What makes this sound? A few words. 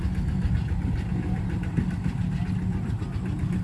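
engine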